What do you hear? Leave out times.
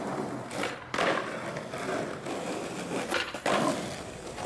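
Skateboard rolling on rough asphalt, with repeated sharp clacks of the tail popping and the board slapping down on landings as flat-ground tricks are tried over and over.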